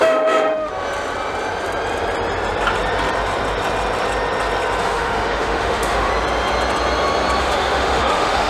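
Alco diesel locomotives: a short horn blast about half a second in, then the engines running with a low rumble and a high turbocharger-type whine that slowly rises in pitch as the units pull.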